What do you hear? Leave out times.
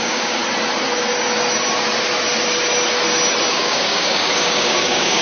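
Hoover TurboScrub carpet washer running steadily while it shampoos a rug: a continuous suction-motor whine and hiss.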